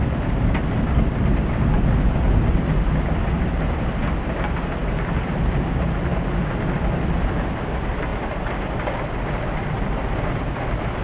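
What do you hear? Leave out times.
Steady rain falling through a thunderstorm.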